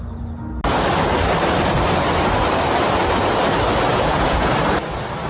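A steady, even rushing noise comes in suddenly about a second in and drops to a softer hiss about five seconds in.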